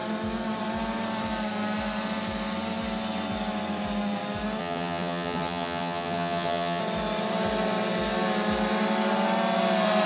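DJI Phantom Vision 2 quadcopter hovering close by, its four propellers making a steady buzzing hum whose pitch wavers slightly as it holds position. The hum grows louder near the end as the drone comes closer.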